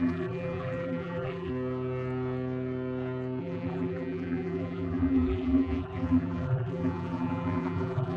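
Ship's horn blowing one long, steady blast, starting at the very beginning and dipping briefly about five and a half seconds in before sounding on.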